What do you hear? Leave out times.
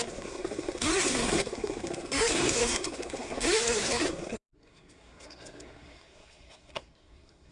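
Pneumatic impact wrench working on truck wheel nuts.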